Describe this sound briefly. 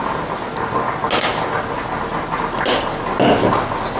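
A metal fork stirring crumbly curd shortcrust dough in a glass bowl, its tines clinking irregularly against the glass.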